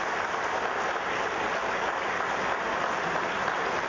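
An audience applauding, loud and steady.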